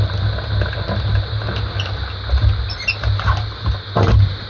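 Hand-cranked Spellbinders Sapphire die-cutting machine being cranked, its rollers pressing the cutting plates back through with a low rumble and rapid fine clicking, then a knock about four seconds in and a small click near the end.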